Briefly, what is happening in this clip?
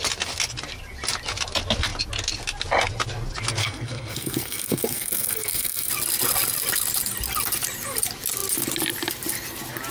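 Irregular small clicks and taps of a hand screwdriver and the metal and plastic parts of a motorcycle licence plate holder as screws are driven in and the bracket is handled.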